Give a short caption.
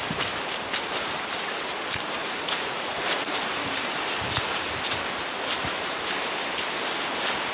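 Footsteps crunching and scuffing on a leaf-strewn dirt path, irregular, with a few sharper snaps.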